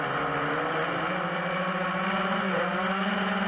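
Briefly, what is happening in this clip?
FPV quadcopter's motors and propellers whining loudly, the pitch rising and falling as the throttle changes. A few harder throttle punches make it louder and add a rushing hiss.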